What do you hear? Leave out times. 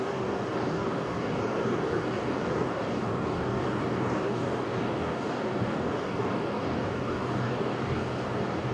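Cockpit noise of a Cessna 150L landing: the Continental O-200 four-cylinder engine and propeller running steadily under a haze of airflow noise.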